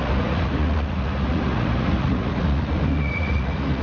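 Steady low rumble of a moving vehicle heard from inside, with a brief high squeal about three seconds in.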